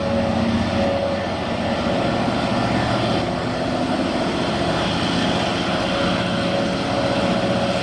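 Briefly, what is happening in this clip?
GBRf Class 66 diesel locomotive approaching and passing. Its EMD two-stroke V12 engine drones steadily.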